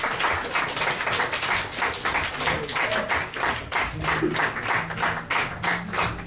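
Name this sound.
clapping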